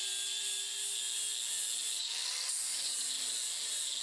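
Electric angle grinder with an 80-grit abrasive disc running under load against the steel head of an antique Plumb axe, grinding away rust pitting: a loud, steady grinding with a high whine.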